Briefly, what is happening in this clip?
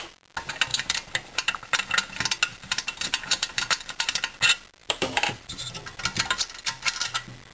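Screwdriver backing small screws out of a plastic water-heater housing: a run of quick, irregular clicks and light metal ticks.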